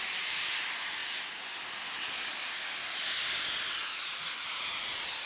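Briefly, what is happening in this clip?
Steam hissing from the open cylinder drain cocks of GWR Modified Hall 4-6-0 No. 6990 'Witherslack Hall' as it moves off, clearing water from the cylinders.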